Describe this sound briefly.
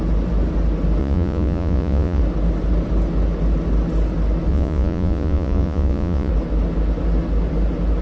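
Scania Citywide articulated city bus's diesel engine heard from inside the passenger cabin, running with a steady low throb.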